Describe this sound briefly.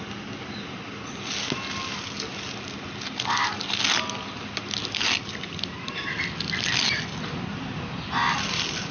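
Hands squeezing and kneading the stringy pulp of a ripe palmyra palm fruit in a steel bowl.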